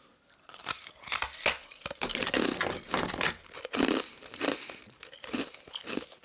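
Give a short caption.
Carbonated ice being bitten and chewed close to the microphone.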